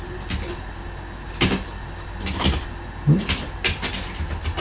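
Computer keyboard being typed on: a handful of separate, irregularly spaced keystroke clicks.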